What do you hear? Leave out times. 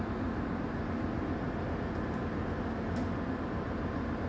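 Steady, loud drone of ship's machinery with a constant hum.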